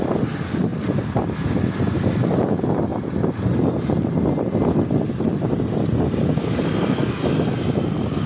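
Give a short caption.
Loud, steady rumble of inline skate wheels rolling over asphalt mixed with wind buffeting the microphone, with road traffic behind.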